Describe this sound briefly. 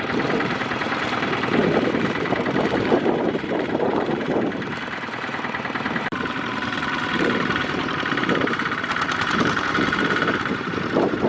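Two-wheel walking tractors' single-cylinder diesel engines chugging under load as they haul loaded trailers through a muddy rice field.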